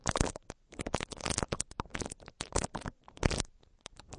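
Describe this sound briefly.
Spiky silicone ear-pick brush rubbed and twisted on the metal mesh grilles of a stereo X/Y microphone, right on the capsules, making a dense run of scratching clicks.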